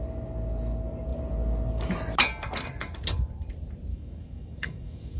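A few sharp metallic clicks and clinks from a breaker bar and 36 mm socket being worked on a pickup truck's front axle nut to loosen it, over a low steady background rumble.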